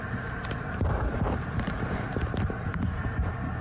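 A Silverado's 4.8-litre V8 idling with a steady low hum, heard from inside the cab, with a few scattered knocks and a short, louder rustle about a second in.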